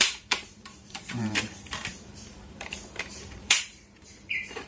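Plastic fan blades being pushed and snapped into the plastic hub of a small hanging ceiling fan: a series of sharp irregular clicks and knocks, with a short squeak near the end.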